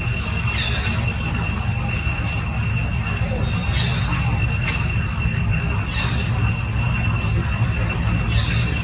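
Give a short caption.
Steady high insect drone at several fixed pitches over a low rumble, with small faint chirps scattered through.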